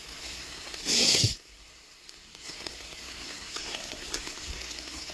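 Heavy rain pattering steadily, with many small raindrop ticks. About a second in, a loud half-second burst of noise cuts across it, followed by a brief dip in the rain sound.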